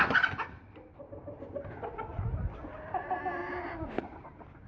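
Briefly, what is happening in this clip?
Aseel chickens clucking and calling in short, wavering notes.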